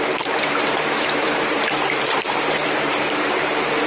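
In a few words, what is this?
duck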